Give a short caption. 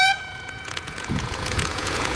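Electric multiple unit train's two-tone horn: a long low note.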